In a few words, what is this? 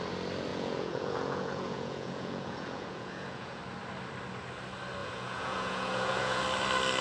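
engine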